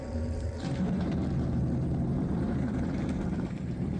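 A car engine running, growing louder about a second in and then holding steady, over a constant low rumble.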